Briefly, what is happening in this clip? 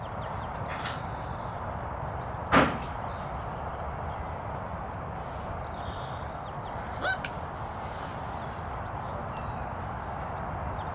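Light pattering of German Shepherd puppies' paws and claws on stone paving slabs over a steady outdoor background noise.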